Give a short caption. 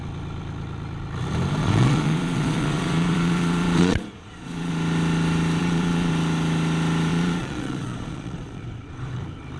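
Detroit Diesel 6V92T two-stroke V6 turbo diesel running on a test stand.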